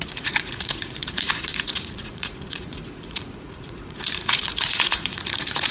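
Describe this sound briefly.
Crinkly wrapper of a 1992 Pro Set NFL football card pack crinkling and tearing as it is pulled open by hand and the cards are slid out.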